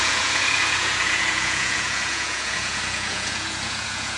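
Tractor's diesel engine running steadily as it pulls a heavily loaded trailer, slowly fading as it draws away.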